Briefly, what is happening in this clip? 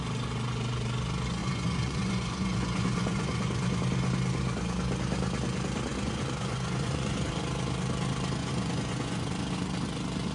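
Petrol-engined tamping rammer running under load, its small engine droning steadily over the rapid pounding of the rammer foot compacting soil.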